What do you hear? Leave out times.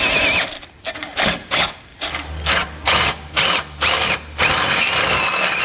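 Electric drill with a half-inch bit enlarging a bolt hole in a car's subframe.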